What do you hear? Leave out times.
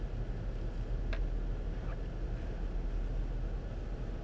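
Steady low rumble of a car idling, heard from inside the cabin.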